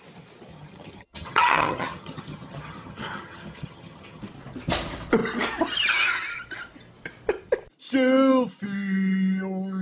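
Puppies and small dogs barking and yipping in ragged bursts at their own reflection in a mirror. About seven and a half seconds in, a dog starts a long drawn-out pitched vocalizing that holds a note and then wavers up and down.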